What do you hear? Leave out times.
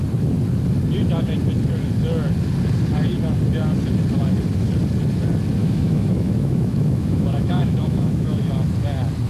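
Car driving down a winding road: a steady low drone of engine and road noise.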